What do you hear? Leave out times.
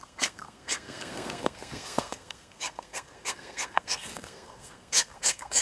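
Paper pages of a comic book being handled and turned: a run of irregular small clicks and soft rustles.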